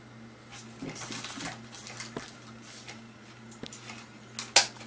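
Wax paper rustling and crinkling as it is handled, with a few light clicks and one sharp snap of a handheld hole punch near the end as it punches through the paper.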